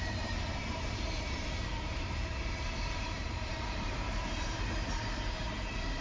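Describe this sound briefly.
Freight cars of a CSX manifest train, containers on flatcars, rolling steadily past: a continuous rumble of steel wheels on rail with several high, drawn-out ringing squeal tones from the wheels that drift slowly in pitch.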